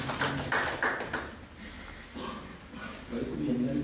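Scattered clapping from a small group in a small room, dying away after about a second and a half, followed by low voices talking.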